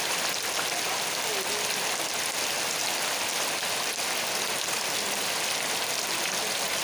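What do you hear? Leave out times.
Steady rain falling: an even hiss with the ticks of individual drops scattered through it.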